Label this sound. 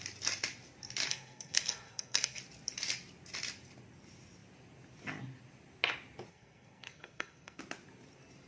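pepper grinder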